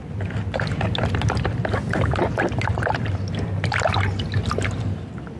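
Water sloshing, splashing and dripping in a plastic bucket as a muddy plastic dinosaur toy is dunked and swished clean by hand, in irregular splashes and trickles, the loudest about four seconds in.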